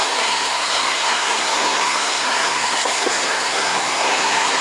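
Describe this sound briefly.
LEGO Power Functions M-motor driving a model tram around plastic track, a steady whir with the wheels clicking and rattling along the rails.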